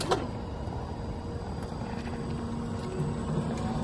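Simai TE70 48 V electric tow tractor driving off over brick paving: a steady electric drive hum comes in about halfway, over the low rumble of its small tyres on the pavers. A couple of sharp clicks sound just at the start.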